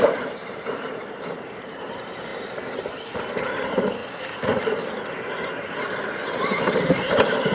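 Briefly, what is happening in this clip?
Radio-controlled monster trucks racing on a dirt track, their motors and drivetrains running with a whine that rises and falls in pitch.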